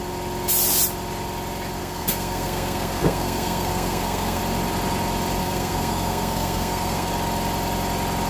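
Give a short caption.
HVLP spray gun spraying a coat of paint, a steady hiss of air and atomised paint.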